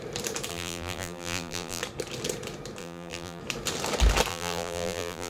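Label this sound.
plastic bag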